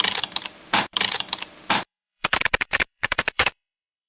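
Computer keyboard typing: quick runs of key clicks, with two louder single strokes about a second apart in the first half, then short clusters of rapid clicks.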